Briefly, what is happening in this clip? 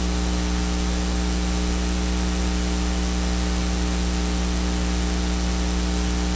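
Steady electrical mains hum with a stack of overtones over a constant hiss, unchanging throughout.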